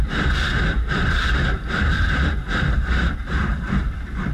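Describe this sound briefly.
Automatic car wash: a spinning cloth brush slapping and scrubbing across the car amid spraying water and running wash machinery.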